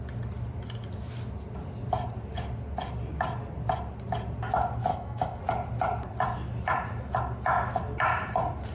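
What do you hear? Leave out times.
Chef's knife slicing a rolled thin egg omelette into fine strips on a wooden end-grain cutting board.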